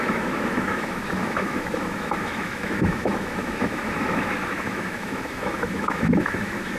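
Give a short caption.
Kayak being paddled: irregular paddle strokes and water splashes with occasional sharp knocks, picked up by a camera mounted on the bow.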